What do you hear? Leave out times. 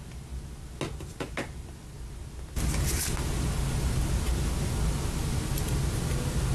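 Scattered light clicks and taps of fingers handling a smartphone in a clear plastic case, over a steady low hum.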